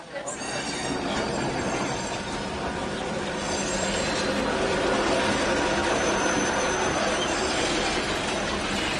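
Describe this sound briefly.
Vintage wooden-bodied passenger train of the Sóller railway running along the track: steady rumble and clatter of wheels on rails, with thin high wheel squeals at times.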